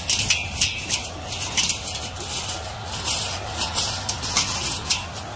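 Engine brush cutter with a nylon trimmer line running under a steady low hum, the spinning line cutting grass with rapid, irregular ticking and rattling as it strikes the stalks.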